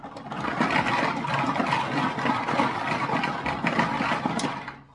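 Numbered plastic lottery balls tumbling and clattering inside a hand-cranked clear acrylic lottery drum as it is turned to mix them, a dense rattle that builds up in the first second and dies away near the end.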